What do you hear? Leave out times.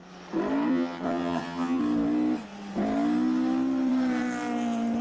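Rally car engine at high revs on a loose gravel stage: faint as it approaches.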